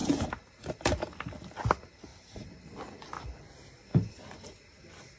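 A few irregular soft knocks and handling noises, the loudest a dull thump about four seconds in.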